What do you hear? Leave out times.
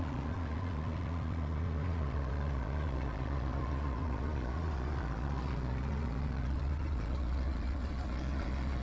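Sixth-generation Chevrolet Camaro 1LE with full bolt-ons and an E85 tune, idling steadily just after a cold start.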